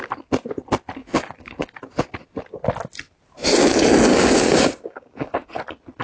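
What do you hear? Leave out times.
A person eating instant jjajang (black-bean-sauce) noodles.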